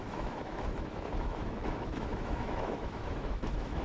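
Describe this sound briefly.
Riding noise from a fat bike on a trail: a steady rush of tyre noise and wind on the microphone.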